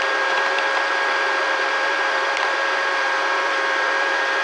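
Cooling fan of a Parkside PIFDS 120 A1 inverter flux-core welder running steadily with a constant whine, the machine switched on and idle. A couple of light clicks at the start and one more about two seconds in.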